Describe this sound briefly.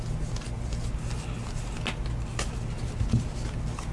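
Trading cards from a 2019 Bowman baseball pack being flipped through by hand: soft slides and small clicks as cards are moved to the back of the stack.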